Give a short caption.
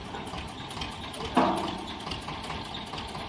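An engine idling steadily.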